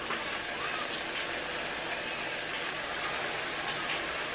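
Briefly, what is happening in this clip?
Breaded country fried steaks frying in a skillet of oil, with pots boiling beside them on the stovetop: a steady sizzling hiss.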